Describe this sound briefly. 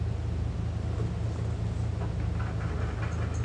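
Room tone: a steady low hum with faint hiss, and no distinct events.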